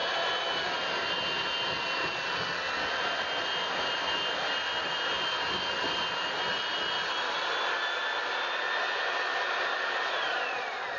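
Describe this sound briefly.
Heavy electric power drill running steadily against the grout of a tile mosaic to scour off grout film, its motor whine wavering slightly under load.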